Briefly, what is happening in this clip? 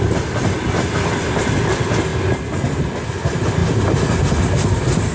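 Freight train of open gondola wagons rolling past close by, its wheels clattering over the rail joints in a steady, dense run of clicks.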